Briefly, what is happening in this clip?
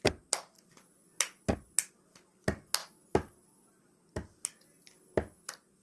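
Metal spoon knocking against a plastic bowl while scooping ice cream.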